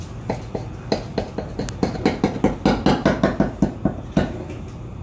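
Chef's knife knocking against the bottom of a cast-iron skillet in quick repeated downward strokes as it cuts through baked raisin bread pudding. The knocks come about four or five a second and are loudest around the middle.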